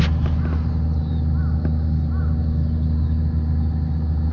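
A crow cawing twice, two short arched calls about half a second apart near the middle, over a steady low hum. A couple of light knocks sound just at the start.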